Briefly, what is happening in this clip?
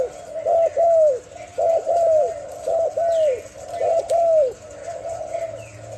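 Feral pigeons cooing: a steady run of short coos, each falling in pitch, over a low rumble.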